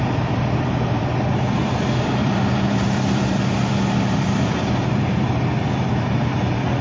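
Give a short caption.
Steady rumble of idling diesel semi-trucks.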